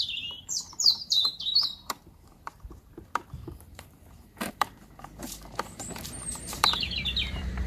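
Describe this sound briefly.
A small songbird singing outdoors.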